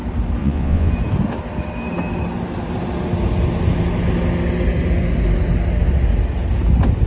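TGV Duplex double-deck high-speed train rolling past along the platform: a low rumble of wheels and running gear with a steady hum, growing louder. A sharp click comes shortly before the end.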